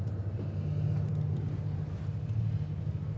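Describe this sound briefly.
The Royal One passenger ferry's engines running at a steady, loud, low drone, with a rushing hiss of wind and water over it while the boat is under way.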